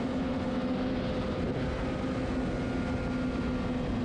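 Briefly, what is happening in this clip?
Snowmobile engine running steadily at cruising speed.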